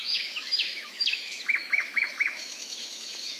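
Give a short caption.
Many birds chirping and calling at once, a dense overlapping chatter of short high chirps and whistles, broken now and then by short runs of rapid rattling notes.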